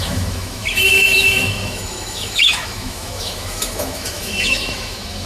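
Pet budgerigars chirping: a held call of just under a second starting about half a second in, then one short, sharp chirp near the middle, the loudest sound, followed by a few fainter short chirps.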